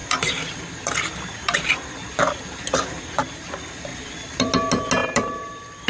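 Metal spoon stirring fish in a thick sauce in a metal pot, scraping and knocking against the pot with a short click about every half second. About four and a half seconds in, a quick run of knocks makes the pot ring.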